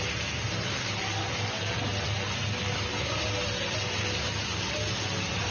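Chicken skewers sizzling in hot oil in a frying pan, a steady hiss as they are turned over.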